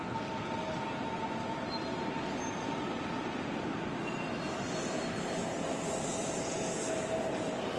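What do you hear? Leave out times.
Train running in the station.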